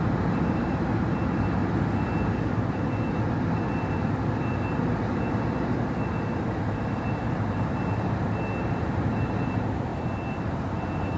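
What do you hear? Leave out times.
A truck's reversing alarm beeping at an even pace all through, with short evenly spaced beeps, over the steady running of a Scania 164L 580's V8 diesel engine as the truck backs up slowly, heard from inside the cab.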